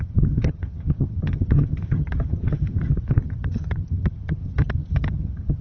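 Wind buffeting a handheld camera's microphone as a low, unsteady rumble, with irregular clicks and rustles from footsteps in grass and handling of the camera.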